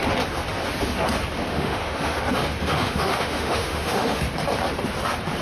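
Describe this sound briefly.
A person grappling with a dummy on foam mats: irregular scuffs, rustles and soft thumps as bodies and limbs shift against the mat.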